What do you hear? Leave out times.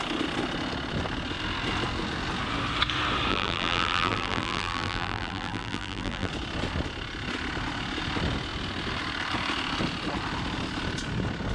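Dirt bike engine running under varying throttle on a rough trail, its revs rising and falling as the rider slows and speeds up.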